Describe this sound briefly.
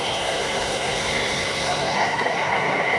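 Handheld hair dryer switched on and blowing steadily to dry lace glue along the hairline, with a thin steady whine over the rush of air.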